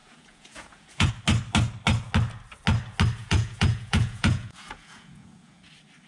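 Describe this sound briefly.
Hammer driving nails at the top of a window frame.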